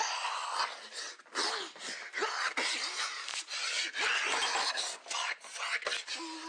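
Loud rustling, scraping and knocking of a phone's microphone rubbing against skin and clothing as the phone is jostled, with short breathy grunts mixed in. A brief steady tone sounds near the end.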